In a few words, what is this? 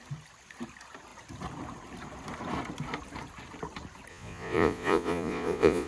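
sluice box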